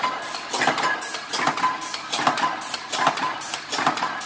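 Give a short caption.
Razor wire machine's punch press stamping razor barbed tape out of steel strip, striking in a fast, even rhythm of sharp mechanical strokes over a steady machine hum.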